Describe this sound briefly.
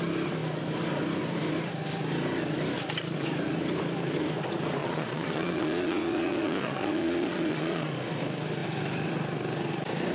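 Aveta Ranger Cub Cross 115's 115cc single-cylinder four-stroke engine running as the bike is ridden, its pitch rising and falling with the throttle.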